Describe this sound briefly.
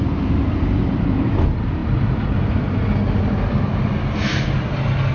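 Steady low rumble of idling vehicle engines and road traffic.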